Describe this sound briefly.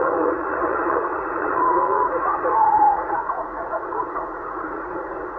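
Yaesu transceiver receiving the 27 MHz CB band through its speaker while the dial is tuned upward.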